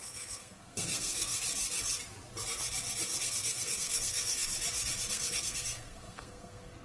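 A faint, rasping hiss with a quick flutter, mostly high in pitch. It jumps louder a little under a second in, breaks off for a moment about a second later, and sinks back to a faint hiss about a second before the end.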